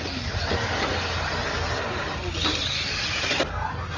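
Radio-controlled touring cars running on an asphalt track: a steady hiss of motors and tyres that grows louder for about a second near the end, then cuts off suddenly.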